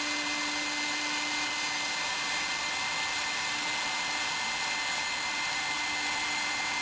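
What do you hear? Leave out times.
CNC milling machine's spindle driving a small end mill through aluminium: a steady machining noise with several steady whining tones that drop out and come back as the cut moves.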